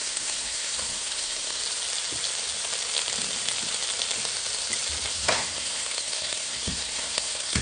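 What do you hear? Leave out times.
Shrimp, sausages and vegetables sizzling on a hot flat-top griddle.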